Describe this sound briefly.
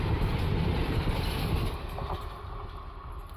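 Passenger train coaches rolling past at speed, a loud steady rush of wheels on rail.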